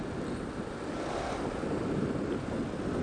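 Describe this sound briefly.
KTM adventure motorcycle riding along a gravel road, its engine rumble mixed with wind rushing over a helmet-mounted camera's microphone.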